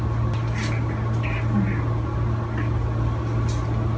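A steady low hum, with a few faint light clicks and rustles of toys being handled.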